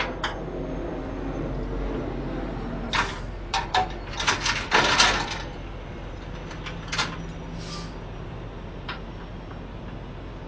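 Steel tie-down chain clanking against an aluminum flatbed trailer's rail as it is rerouted: a series of sharp metallic knocks, several bunched together around the middle. A steady vehicle hum runs underneath.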